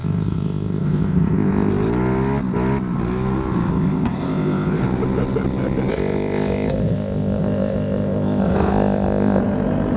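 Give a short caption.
Several motorcycles riding together at speed: a steady engine drone with road and wind noise, and engine notes rising and falling as other bikes pass close alongside.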